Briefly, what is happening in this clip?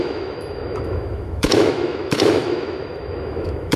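Brownells BRN-Proto, a replica of the late-1950s Armalite AR-15 prototype in 5.56 mm, firing single semi-automatic shots, about thirty in all.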